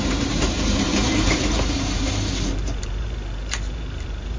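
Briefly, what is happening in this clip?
Small parts being handled with a jeweller's screwdriver.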